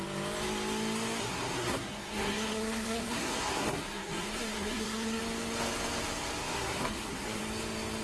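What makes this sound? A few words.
race car engine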